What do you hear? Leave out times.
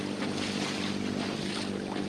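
Engine of a small motorboat running steadily.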